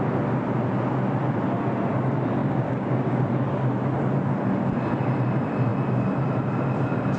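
Steady, loud rumble and hum of a New York subway station with trains running, with a faint high whine creeping in about halfway through.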